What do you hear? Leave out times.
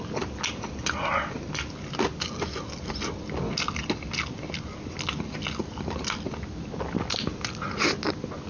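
Close-miked crunching and chewing of crispy fried pork.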